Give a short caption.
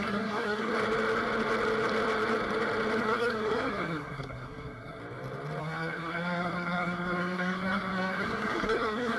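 Radio-controlled boat's motor heard up close from on board, whining at speed over a hiss of water.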